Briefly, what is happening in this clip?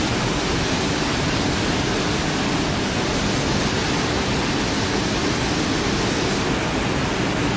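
Steady rushing noise of an aircraft carrier's churning wake, with wind on the microphone.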